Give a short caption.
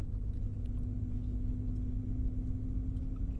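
Steady engine and road rumble heard inside a moving pickup truck's cab, with a low hum whose pitch shifts slightly.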